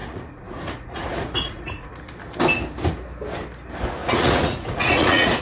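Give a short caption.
Dishes, pots and cutlery being handled in a kitchen: scattered clinks and knocks.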